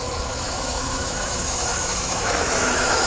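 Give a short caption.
TYCO Power Torque pancake motor and gear drive of an HO F9 locomotive running on the layout, a high buzzing whine that grows louder as the engine passes close by.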